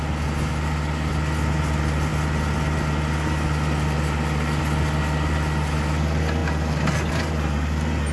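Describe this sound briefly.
Kioti compact tractor's diesel engine running steadily while pulling a box blade along a gravel road.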